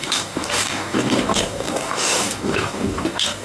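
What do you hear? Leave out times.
Two people eating chicken wings and rice with curry by hand: irregular chewing, biting and wet smacking, with many short clicks.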